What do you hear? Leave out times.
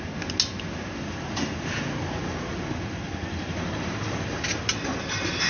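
Metal parts of a car starter motor clicking and clinking now and then as it is handled and reassembled by hand, over a steady low rumble.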